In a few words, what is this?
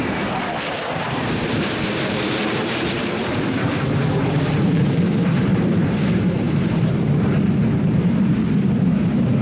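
jet aircraft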